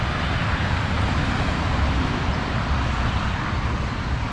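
Wind noise on the microphone, a steady low rumble, over general street traffic noise.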